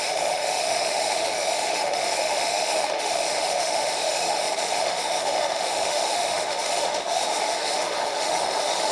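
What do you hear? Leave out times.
Gourmia automatic espresso machine frothing milk from its built-in milk tank into a glass mug for a latte.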